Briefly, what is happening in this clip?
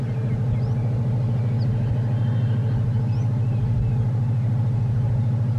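Diesel locomotive engine running with a steady low drone.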